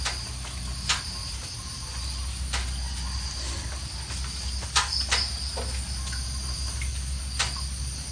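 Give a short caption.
Steady high-pitched drone of insects such as crickets, over a low hum.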